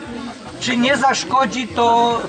Poczopek, Silvarium, Polska - Opowieść o soku brzozowym
województwo podlaskie, Polska, European Union, 20 April 2013